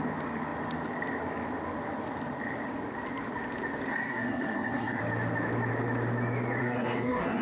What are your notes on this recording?
Recorded with a Sound Devices MixPre-3 and a stereo pair of JrF hydrophones.